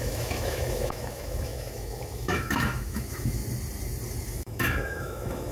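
Stainless steel steamer pot and its metal lid handled as the steamer is covered: a sharp click about a second in, then a few soft knocks and clinks of metal on metal.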